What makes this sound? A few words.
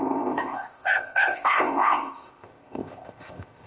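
dog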